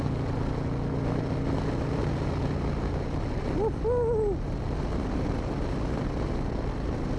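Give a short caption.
Harley-Davidson Low Rider ST's Milwaukee-Eight 117 V-twin idling.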